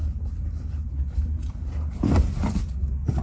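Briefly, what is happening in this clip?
Dry brushwood rustling and knocking as it is pushed into the back of a Lada 2104 estate, over a steady low rumble.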